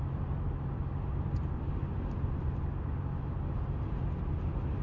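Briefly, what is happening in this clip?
A car cruising on a highway, heard from inside the cabin as a steady low rumble of road noise.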